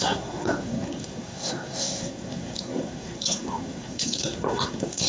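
Close-up chewing of soft, cheesy eggplant parmigiana: quiet wet mouth sounds with scattered small clicks, and one sharp click just under a second in.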